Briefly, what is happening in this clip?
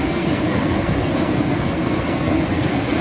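Ocean surf breaking and washing over a rocky shore.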